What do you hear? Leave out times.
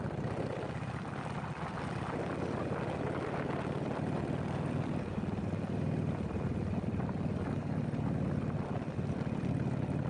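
Harley-Davidson Sportster V-twin engine running steadily while riding at speed.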